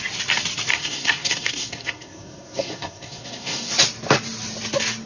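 Aluminium foil crinkling and crackling in irregular snaps as it is handled and pressed down to cover baking dishes.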